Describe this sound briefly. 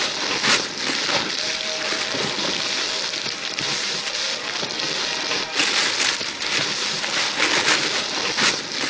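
Wrapping paper being torn and crumpled off gift boxes by several pairs of hands.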